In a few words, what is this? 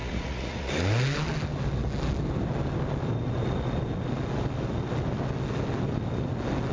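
drone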